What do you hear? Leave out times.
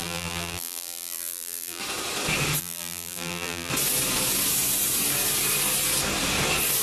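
Electric bench grinder running while a sword's handle cover is pressed against its spinning abrasive wheel, a steady rubbing, sanding hiss over the motor's hum, grinding off sharp edges.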